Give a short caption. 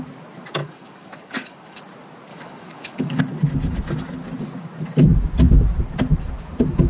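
A long metal anode rod being lowered into a hot water tank's top port by hand.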